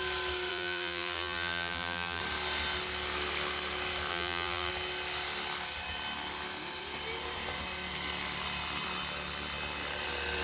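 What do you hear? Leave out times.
Remote-control model helicopter flying and hovering, its motor and rotor making a steady whine that holds throughout.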